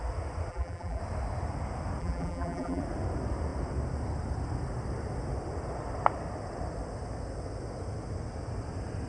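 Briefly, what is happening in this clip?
Boeing 737-800's two CFM56-7B turbofans heard from the ground as the jet climbs away after takeoff.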